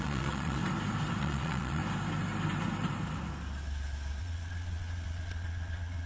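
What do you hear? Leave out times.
John Deere 5055E tractor's diesel engine running steadily as it pulls and drives an old one-row corn picker through the corn, with the machinery's noise over the engine hum.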